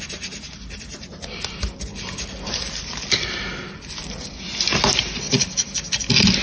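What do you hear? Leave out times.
Stiff dry brush scratching and scrubbing over a small model car.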